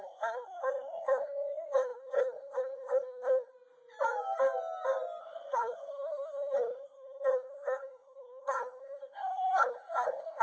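Dog howling: three long howls, each sliding slowly down in pitch. The second starts about four seconds in and the third near the end, with short choppy sounds, about three a second, running over them.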